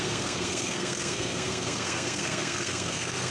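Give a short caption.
Passenger train hauled by an Alco RSD-39 diesel locomotive running steadily, heard from on board: a continuous rumble of wheels on the rails and air rushing past, under a low steady diesel drone.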